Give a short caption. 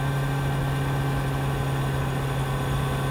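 Kawasaki Z900 inline-four engine running under way, heard from the rider's seat.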